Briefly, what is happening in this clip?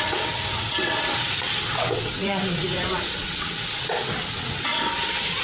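Potato chunks frying in oil in a metal pot, with a steady sizzle, while a perforated metal skimmer stirs them. The skimmer scrapes along the pot and knocks against it several times.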